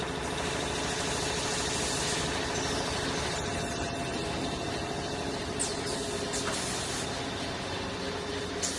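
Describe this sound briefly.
Semi-automatic kitchen towel roll packing machine running.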